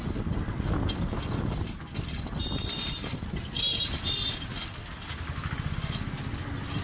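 A small open motor vehicle running along a rough dirt road with a steady, rapid low rumble. Two short high-pitched beeps come about two and a half and three and a half seconds in, and the second is the loudest.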